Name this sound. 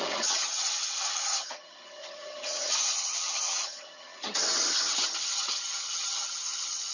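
welder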